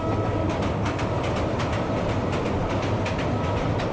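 Meter-gauge passenger train running at speed, heard from an open carriage door: a steady rumble and rush, with the wheels clacking rhythmically over the rail joints. A thin steady tone rings over it and fades out before the end.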